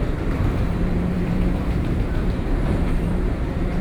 walking in the Station, Binaural recordings, Zoom H4n + Soundman OKM II
Zhongshan District, Taipei City, Taiwan, 6 February